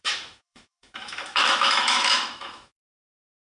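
Handling noise at a wooden vanity: a short soft rustle, then about a second of sliding, rattling scrape as small items and the cabinet's drawer are moved, cutting off abruptly.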